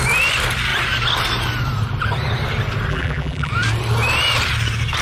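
Radio-controlled car's motor whining as it is driven. The pitch climbs as it speeds up and sinks as it eases off, with a sharp rise near the start and another about four seconds in.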